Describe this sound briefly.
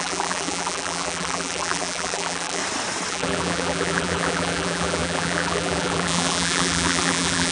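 Waterfall pouring off a rock face into a lake: a steady rush of falling and splashing water.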